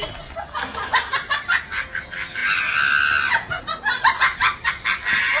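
A person laughing in quick, high-pitched bursts, with one longer held note about halfway through.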